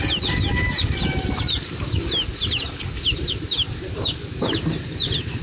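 Birds chirping: many short, high chirps that each fall in pitch, about two to three a second, over a low rumbling noise.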